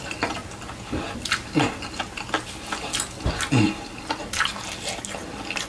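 Wet mouth sounds of a man eating fried chicken: chewing and lip smacks as irregular short clicks, with two louder short low sounds about one and a half and three and a half seconds in.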